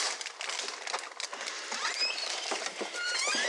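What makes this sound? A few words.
puppy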